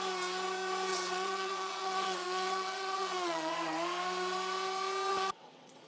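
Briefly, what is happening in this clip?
Corded electric rotary lawnmower running as it cuts grass, a steady motor whine that dips briefly in pitch now and then.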